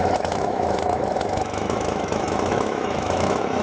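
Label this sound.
two-stroke engine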